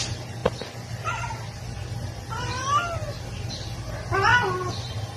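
Female domestic cat in heat yowling: three faint, drawn-out mating calls about a second and a half apart, each bending up and down in pitch. A single sharp click comes just before the first call.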